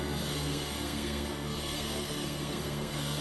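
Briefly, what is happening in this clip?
Steady low droning hum with a faint hiss above it, even throughout.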